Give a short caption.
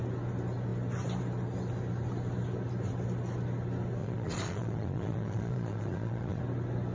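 A steady low mechanical hum, like a motor or fan running.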